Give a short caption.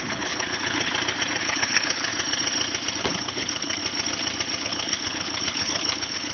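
Belarus MTZ-892.2 tractor's diesel engine running while it works the front loader, with a high whine that rises and falls as the revs change.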